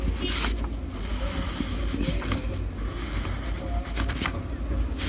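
Pencil scratching faintly on lined notebook paper as a curve is drawn, in a few short strokes over a low steady hum.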